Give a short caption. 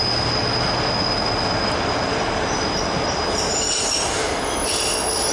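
Two-car diesel multiple unit moving past at a station.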